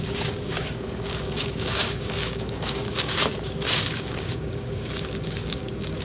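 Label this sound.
rustling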